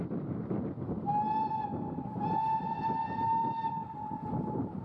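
Steam locomotive whistle sounding a short note and then a longer one, about four seconds in all, over the rumble and exhaust of the engine working as it approaches with its train.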